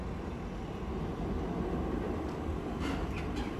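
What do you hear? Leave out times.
A Cologne light-rail car running, heard from inside the car: a steady rumble of wheels and running gear on the rails, with scattered clicks and knocks and a couple of brief faint squeals.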